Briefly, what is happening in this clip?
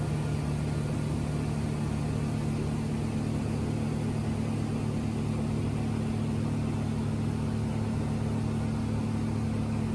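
Speedboat outboard engine running steadily at cruising speed, heard from inside the covered cabin as a loud, even drone with a constant hum.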